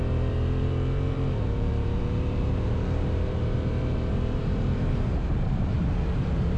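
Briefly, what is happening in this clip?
Honda NT1100's 1084 cc parallel-twin engine heard from the saddle while accelerating on the open road. Its pitch climbs and drops back again and again as it shifts up through the gears, over a steady rush of wind and road noise.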